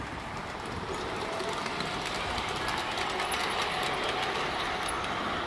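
Large-scale garden railway train, a model electric locomotive hauling freight wagons, running past. Its motor whirs and its wheels give off a rapid light clicking on the track. It grows louder toward the middle, as it passes closest, then fades.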